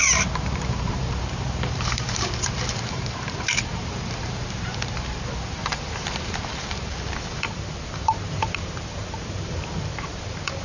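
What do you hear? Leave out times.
Scattered clicks and taps from a plastic syringe, a thin metal rod and a plaster mould being handled on a table.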